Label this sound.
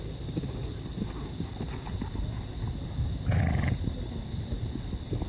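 horse snort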